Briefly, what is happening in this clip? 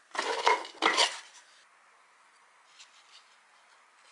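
A kitchen knife cuts through rolls and knocks on a cutting board.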